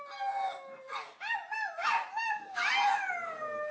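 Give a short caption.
Pug howling: a run of long drawn-out howls that slide down in pitch, with shorter choppy calls between them.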